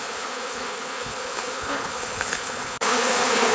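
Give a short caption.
A swarm of honeybees buzzing around a hive as the shaken-in bees gather and go inside.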